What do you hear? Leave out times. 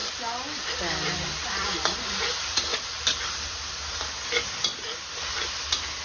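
Sauce sizzling and bubbling in a metal wok while a metal spatula scrapes and stirs.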